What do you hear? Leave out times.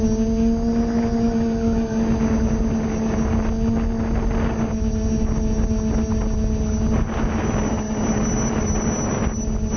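TBS Discovery quadcopter's electric motors and propellers humming at a steady pitch with a thin high whine above it, the pitch dipping slightly a couple of times as the throttle eases. Several bursts of rushing wind noise come and go across the microphone.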